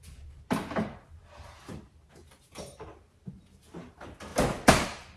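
Jars and containers being moved about on refrigerator shelves: a string of irregular knocks and clunks, the loudest about four and a half seconds in.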